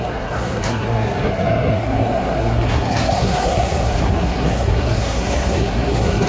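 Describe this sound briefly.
SEPTA Silverliner V electric multiple-unit train pulling away and running past: a steady rumble of wheels on rail with a whine that climbs slightly in pitch as it gathers speed, and a few clicks over the rail joints.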